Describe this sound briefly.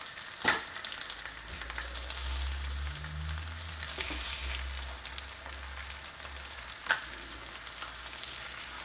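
Bacon, black pudding and bread sizzling steadily in a De Buyer carbon steel frying pan, with a few sharp knocks as a wooden spatula and metal tongs touch the pan while the black pudding is turned.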